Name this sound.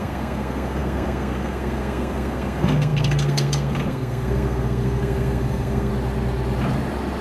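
track loader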